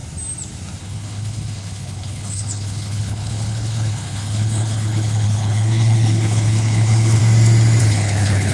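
A motor vehicle engine humming low and steady, growing louder over several seconds and easing off near the end.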